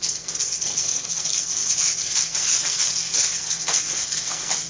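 Freshly baked chicken enchiladas sizzling in their metal baking pan straight from the oven: a steady high hiss with many small pops.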